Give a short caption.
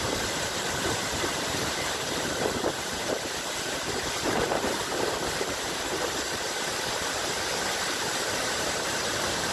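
The steady roar of the Doubs river in flood: white water crashing over a waterfall and through rapids, a dense rushing noise without pauses. It starts and stops abruptly.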